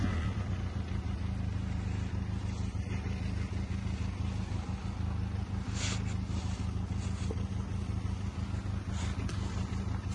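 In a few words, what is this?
motorcycle engine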